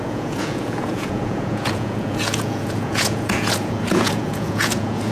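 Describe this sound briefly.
Bakery work noise.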